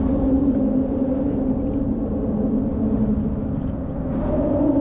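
A steady motor drone holding one pitch, over a low rumble.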